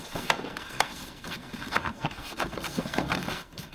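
A hard plastic carrying case and a cardboard box being handled and set down on a wire-shelf cart, giving a string of irregular knocks and clicks.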